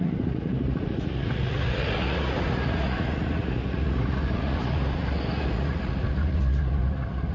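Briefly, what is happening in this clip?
Motorcycle being ridden along a paved road: a steady engine note mixed with wind and road noise.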